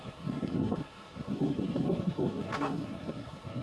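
Stifled giggling and laughter in quick irregular pulses, with one short high sound falling in pitch about two and a half seconds in.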